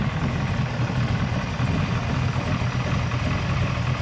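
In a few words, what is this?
car exhaust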